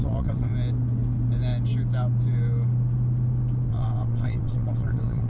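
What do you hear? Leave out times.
Supercharged 2007 Mustang GT's 4.6-litre V8 and exhaust heard from inside the cabin.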